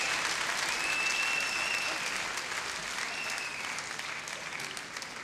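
Concert audience applauding between songs, with several long whistles from the crowd; the applause dies away gradually.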